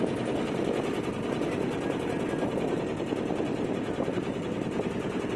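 Motorboat engine running steadily with a rapid, even beat.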